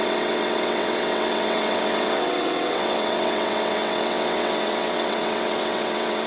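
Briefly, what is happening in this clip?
Pressure washer pump motor running steadily, with the hiss of spray through a foam cannon as foaming wash goes onto the vehicle.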